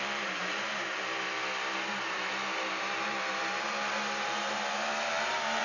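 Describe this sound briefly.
Mini modified pulling tractor's engine at full throttle, dragging the sled, with a steady drone whose pitch wavers slightly.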